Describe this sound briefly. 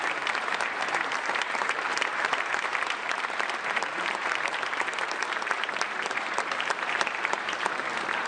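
Audience applauding.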